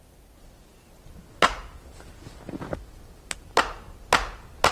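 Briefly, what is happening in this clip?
Axe blows chopping into a wooden log.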